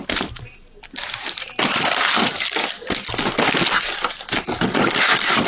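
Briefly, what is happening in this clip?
Plastic and foil wrapping crinkling in several irregular spells as a trading card box is opened and its sealed packs are handled.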